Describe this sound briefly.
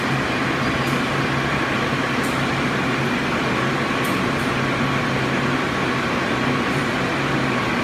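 Steady mechanical hum with a constant low tone, with a few faint light ticks scattered through it.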